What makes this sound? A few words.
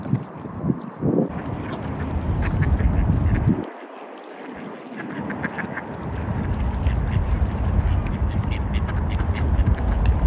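duck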